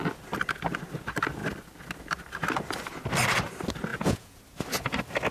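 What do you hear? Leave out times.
Handling noise from fitting a double plug socket faceplate: rustling of wrapping and light plastic clicks and scrapes as the faceplate is pressed onto its wall box.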